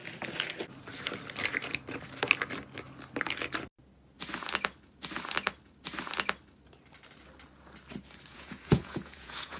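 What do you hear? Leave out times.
Hands squeezing, stretching and pulling apart slime: dense runs of small sticky crackling clicks and tearing.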